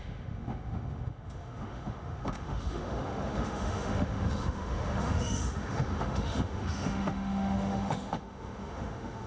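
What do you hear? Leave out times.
B2-class tram running past on its track.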